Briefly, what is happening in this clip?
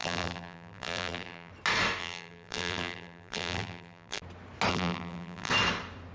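Dead blow hammer striking a 1/8 inch cold-rolled steel plate clamped in a bench vise, bending it over a radius.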